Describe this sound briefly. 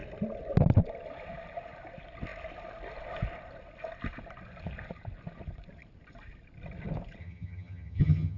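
Water sloshing and gurgling as someone wades and dives in a muddy stream, partly heard from under the water, with a few sharp knocks and bumps.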